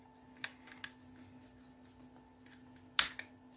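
Sharp plastic clicks as a plastic card pries apart the snap-fit seam of a white OPPO wireless-earbud charging case, its clips letting go. Two light clicks come about half a second in, then a louder double click about three seconds in.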